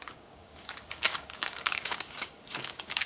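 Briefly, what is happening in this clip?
Thin clear plastic bag crinkling as hands handle and open it, in irregular bursts of crackle with short pauses between.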